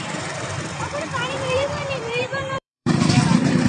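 Street noise with people's voices, then, after a sudden cut about three seconds in, a louder, steady motorcycle engine running close by.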